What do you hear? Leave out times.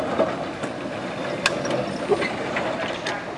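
Historic electric tram GVB 533 heard at close range: a steady mechanical rumble with several sharp clicks and knocks.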